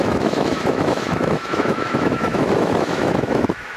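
Car driving at highway speed, its wind and road noise rushing and buffeting the microphone. It cuts off suddenly near the end, leaving a quieter, steady cabin hum.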